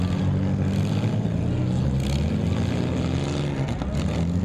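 Several six-cylinder demolition derby cars revving hard and rising and falling in pitch as they push and ram each other. A few sharp bangs of the cars hitting come about two seconds and about four seconds in.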